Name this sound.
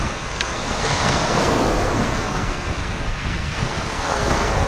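waves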